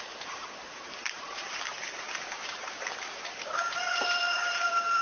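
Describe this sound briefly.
A rooster crowing.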